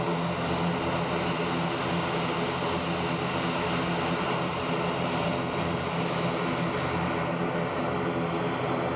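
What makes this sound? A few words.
turboprop aircraft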